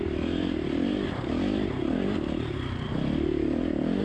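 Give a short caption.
Dirt bike engine under hard riding, revving up and down again and again as the throttle is opened and shut, with some clatter from the bike.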